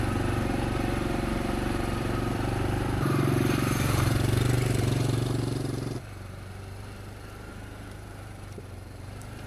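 Quad bike engine running steadily as it is ridden along a dirt track. It gets louder about three seconds in, then drops to a quieter level about six seconds in.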